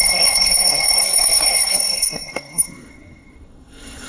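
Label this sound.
alarm clock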